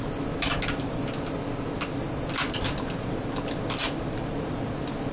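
A handful of irregular sharp clicks from a computer mouse and keyboard, the loudest about two and a half and four seconds in, over a steady low background hum.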